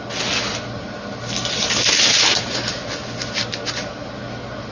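Paper rustling as the pages of a Bible are handled, in two soft swishes, the louder one about two seconds in, over a faint steady low hum.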